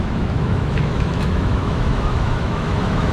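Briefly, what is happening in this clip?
Wind on the microphone and road noise from a moving electric bike in city traffic: a steady rushing rumble.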